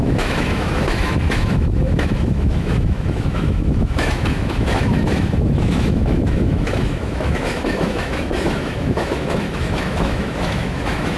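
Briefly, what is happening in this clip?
Passenger coaches of a steam-hauled train running along the track, heard from a carriage window.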